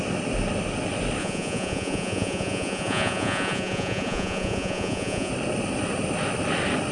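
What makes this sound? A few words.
soldering torch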